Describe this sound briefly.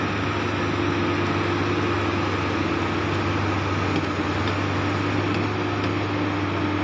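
Steady, loud drone of heavy diesel engines running at low speed, with a constant low hum and a steady mid-pitched tone and no sudden events.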